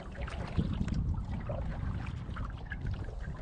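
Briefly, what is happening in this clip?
Lake water lapping and trickling against the side of a moving canoe.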